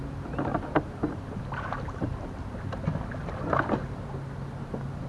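Small knocks and faint water sounds from a kayak as a fish and tackle are handled at the bow, over a steady low hum.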